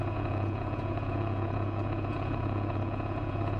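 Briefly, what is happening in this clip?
Tractor engine running steadily while pulling a ten-wheel hay rake.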